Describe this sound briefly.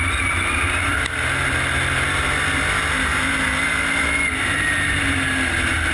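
Vintage supermodified race car's engine at full racing speed, heard loud from on board.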